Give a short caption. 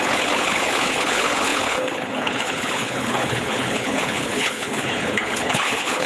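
QT4-26 automatic concrete block making machine running through its moulding cycle: a loud, steady mechanical rattle and hum as its vibrating mould and press compact concrete into blocks.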